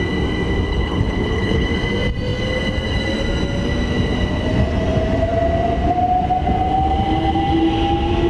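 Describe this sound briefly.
Class 376 Electrostar electric multiple units accelerating away from the platform: the traction motors whine in several tones that rise steadily in pitch as the train gathers speed, over the rumble of wheels on the rails.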